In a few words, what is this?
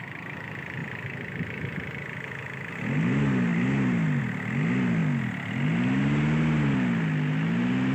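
car engine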